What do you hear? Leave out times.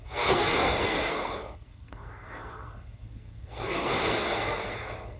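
A rifle shooter's breathing close to the microphone.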